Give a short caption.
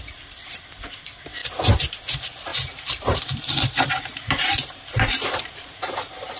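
Wide-bladed kitchen knife peeling and scraping a yellow cucumber: a long run of faint, quick scraping strokes, with the occasional sharper knock of the blade on the wooden cutting board.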